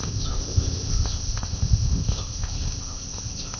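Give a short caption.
Summer insects droning steadily in a high pitch, with a walker's footsteps and a few short high chirps that fall in pitch.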